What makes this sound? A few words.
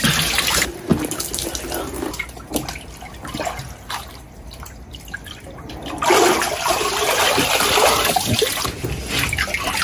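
water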